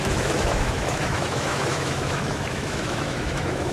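Sportfishing boat's engine running steadily, with seawater splashing and rushing along the hull and wind buffeting the microphone.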